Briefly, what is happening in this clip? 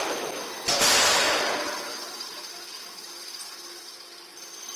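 Anyang C86Y fully hydraulic die forging hammer striking hot steel in its die.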